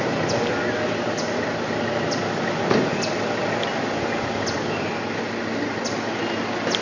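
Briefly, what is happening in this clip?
Outdoor background: a steady low rumble and hum.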